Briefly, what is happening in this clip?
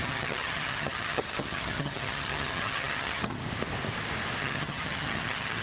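Fireworks display: a dense, continuous crackle of bursting crackling stars, with several sharp bangs of shells going off.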